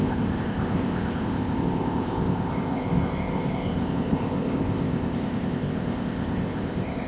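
Kawasaki–CRRC C151B electric multiple unit train at a station platform: a steady rumble and hum, with faint high whines coming in about two and a half seconds in and again near the end.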